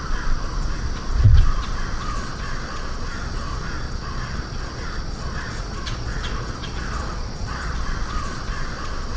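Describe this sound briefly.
Low thumps from a person shifting around in a tree stand.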